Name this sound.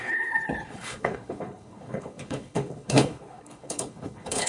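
rooster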